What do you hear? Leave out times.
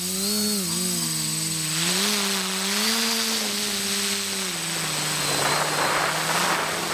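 XJ470 multirotor drone's electric motors and propellers buzzing in flight, heard from the camera it carries: a steady hum whose pitch dips and rises as the throttle changes.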